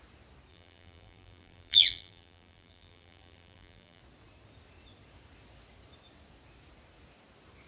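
A bird's single short, shrill call, falling steeply in pitch, about two seconds in.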